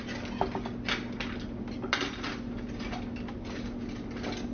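Metal cutlery clinking and rattling in a kitchen drawer as someone hunts for a large spoon: a scattering of irregular short clinks over a steady low hum.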